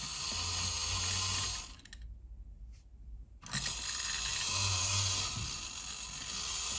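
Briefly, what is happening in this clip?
Spring-driven clockwork walking mechanism of a 1950s Alps Mr. Robot tin toy robot running as it walks, just after being wound.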